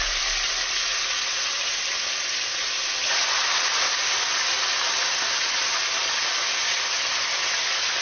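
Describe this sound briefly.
Chunks of raw meat frying in hot oil in a kazan.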